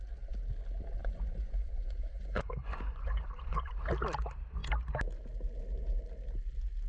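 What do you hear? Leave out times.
Underwater sound picked up by a camera in its waterproof housing: a steady low rumble of moving water with irregular bursts of gurgling.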